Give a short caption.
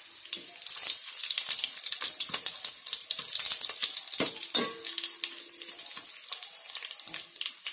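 Hot oil sizzling and crackling as garlic cloves, curry leaves and mustard and cumin seeds fry for a sambar tempering, with a metal spoon stirring and scraping the pot. It is the browning stage, frying until the garlic turns red-brown.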